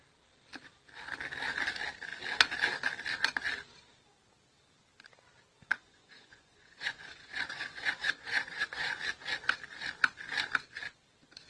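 A thick paste of gram flour, turmeric and milk being stirred in a bowl with a spoon: quick scraping strokes in three spells with short pauses between.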